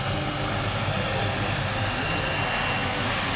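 RC scale model helicopter in Airwolf form flying, a steady whirr of its rotors with a faint high whine running through it.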